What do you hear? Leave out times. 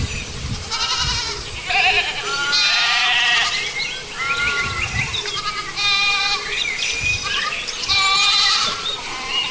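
A mixed flock of goats and sheep bleating continually, many quavering calls overlapping one another with hardly a gap.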